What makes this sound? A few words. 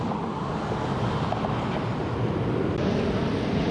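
construction machinery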